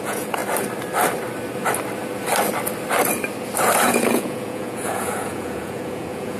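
RC rock crawler on 1.9-inch Pit Bull Growler tires clambering over concrete rubble: tires and chassis scrape and knock against the rocks in irregular bursts, thickest and loudest around four seconds in, over the steady faint whine of its drivetrain. After about four and a half seconds only the steady sound remains.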